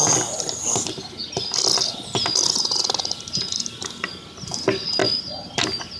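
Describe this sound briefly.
Small birds chirping, with several sharp clicks of hard plastic toy figures knocking together as they are moved about on a wooden step.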